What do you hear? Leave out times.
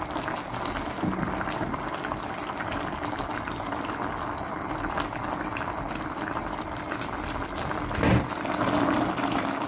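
Sauce simmering in a wide stainless steel pan of meat-filled dough dumplings, a soft, steady bubbling.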